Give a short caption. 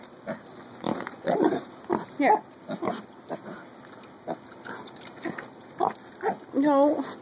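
Baby mini pigs grunting and squeaking in short, scattered calls as they crowd a bowl of blueberries.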